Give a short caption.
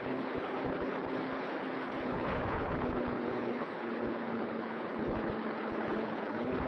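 Wind rushing over the onboard camera of a Skua FPV plane in flight, mixed with the hum of its electric motor and propeller.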